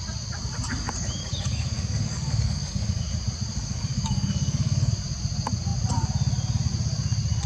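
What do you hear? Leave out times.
A steady, high-pitched chorus of insects, a continuous buzz at two pitches.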